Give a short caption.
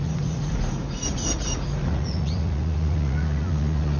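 Jackdaw calls.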